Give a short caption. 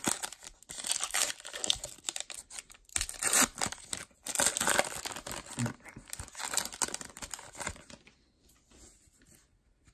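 Crinkling and tearing of a foil trading-card pack wrapper together with trading cards handled by hand.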